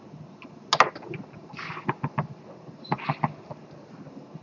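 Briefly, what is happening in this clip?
Tornado foosball table in play: irregular sharp clacks of the ball being struck by the plastic men and hitting the table walls, with the rods knocking in between.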